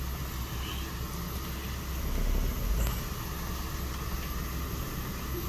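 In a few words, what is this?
car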